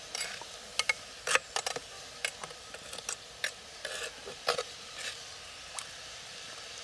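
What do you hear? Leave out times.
Metal tongs clicking and tapping against a clay pot's rim and a plastic tray while shredded cabbage is dropped into the steaming pot, in irregular clusters of sharp clicks over a steady hiss.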